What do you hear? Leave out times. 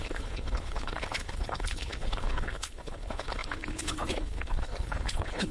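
Close-miked eating sounds of whole peeled hard-boiled eggs being dipped in sauce and chewed: dense wet smacking and squishing mouth clicks.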